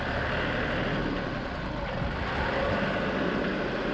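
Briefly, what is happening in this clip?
John Deere 2038R compact tractor's diesel engine running under working load as it drives and works the loader and grapple, its engine note rising and falling.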